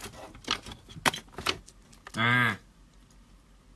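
Handling clatter close to the microphone: about four sharp clicks and small rattles in the first two seconds, then a short 'ah' from a man.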